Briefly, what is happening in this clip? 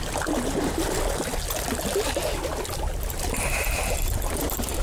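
Small waves lapping and trickling at a rocky shoreline, under a steady low rumble of light wind on the microphone.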